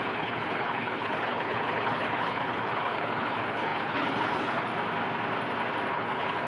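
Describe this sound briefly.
Metal lathe running steadily, turning a shaft supported in a steady rest for center drilling, with a continuous mechanical drone and a few faint, brief squeaks.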